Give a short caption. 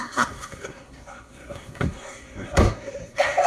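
A child's loud fake laugh tails off.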